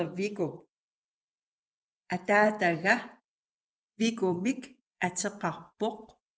Speech > Solo speech
Sætninger med familie komp 1 si 12
Greenlandic sentences describing family: 1. My fathers name is Viggo / Ataataga Viggomik ateqarpoq 2. My big sister (you being a boy) has a boyfriend / Aleqara aappaqarpoq 3. This is my grandmother. Her name is Arnannguaq (little woman) / Tassa aanaga. Arnannguarmik ateqarpoq. 4. My mother works in the school / Anaanaga atuarfimmi sulisarpoq. 5. My little brother (you being a boy) played soccer yesterday / Nukaga ippassaq arsarpoq 6. Monday my grandfather went shopping / Aataga ataasinngormat pisiniarpoq. 7. Tuesday my big brother (you being a girl) cycled to school. / Aniga marlunngormat atuarfimmut sikkilerpoq 8. My little sister (you being a boy) is cute / Najaga inequnarpoq. / Nukaga (if you are her big sister).
family, Greenlandic, familynames, sentences